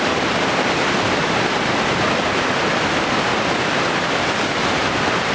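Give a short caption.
A mountain river in monsoon flood, its muddy, turbulent torrent rushing past in a loud, steady wash of water noise.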